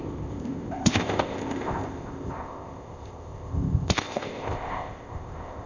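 Two rifle shots about three seconds apart, each a sharp crack followed by an echo dying away over a second or two: a Savage Impulse Elite Precision bolt-action rifle firing .308 Winchester.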